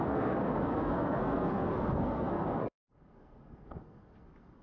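Wind buffeting the microphone, with small waves washing in the shallows, cutting off abruptly about three seconds in. A much quieter outdoor background follows, with a single faint tap.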